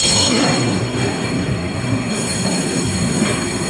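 Tyre-shop workshop noise: a brief, loud, high-pitched mechanical whine at the very start that fades out within about a second, followed by a steady low rumble and hiss.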